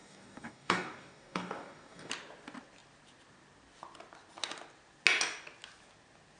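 Camera gear being handled and set down on a tabletop: a lens in its plastic reverse-ring holder and a DSLR body. Several sharp knocks and clacks of hard plastic and metal, the loudest about five seconds in.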